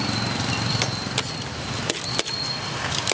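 Steady low hum of street traffic with several sharp clicks and clatter from foam takeaway boxes being snapped shut and handled at a food cart.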